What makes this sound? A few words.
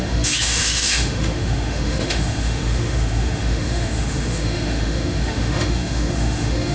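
lab machinery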